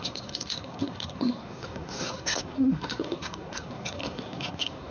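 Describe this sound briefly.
Cooked blue crab being eaten by hand: the shell cracked and picked apart, with chewing and biting. Irregular sharp crackles and clicks.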